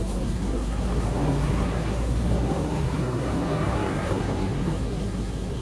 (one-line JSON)
{"title": "秀林鄉銅門村, Hualien County - Rest area", "date": "2014-08-28 10:10:00", "description": "Construction Noise, Cicadas sound, Traffic Sound, The weather is very hot\nZoom H2n MS+ XY", "latitude": "23.96", "longitude": "121.51", "altitude": "142", "timezone": "Asia/Taipei"}